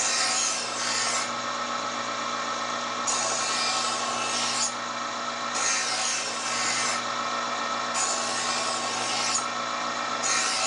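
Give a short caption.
Chef's Choice Diamond Hone Model 100 electric knife sharpener's motor running with a steady hum while a dull straight-edge knife is drawn through its diamond-abrasive slot.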